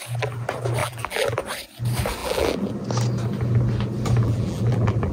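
Low steady hum of a running Minka Aire Spacesaver ceiling fan motor, with scattered faint clicks and crackles of handling, mostly in the first half.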